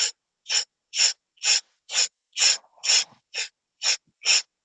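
Multi-blade scallion shredder drawn down green onion stalks against a wooden cutting board, cutting them into fine threads: short rasping scrapes, about two strokes a second.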